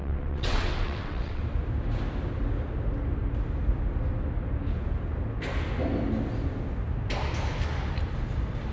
Mannesmannufer, Düsseldorf, Deutschland - Düsseldorf, KIT, end of exhibition hall
Inside the under earth exhibition hall at the end of the hall. The sound of the traffic in the Rheinufertunnel reverbing in the long tube like space while an exhibition setup.
soundmap nrw - sonic states and topographic field recordings